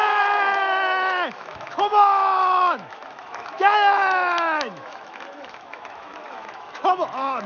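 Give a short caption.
A man yelling in celebration of a goal: three long, drawn-out shouts, each dropping in pitch as it ends.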